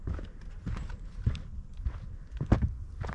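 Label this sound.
footsteps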